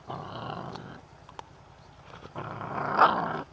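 Dogs growling at each other over shared food: two rough growls about a second long, the second louder, and a third starting near the end.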